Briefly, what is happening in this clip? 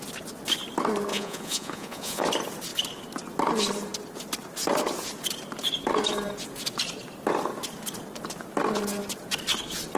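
Tennis rally on a hard court.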